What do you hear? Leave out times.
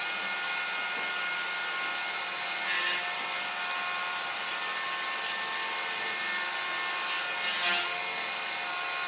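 A steel ruler and pen knocking and scraping on a block of wood during marking out.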